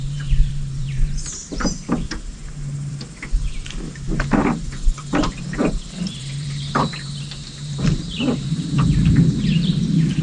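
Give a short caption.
Birds chirping in short, high calls over frequent sharp clicks and knocks. A low hum comes and goes several times.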